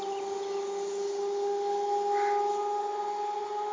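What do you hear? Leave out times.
Electric multiple unit train running under power.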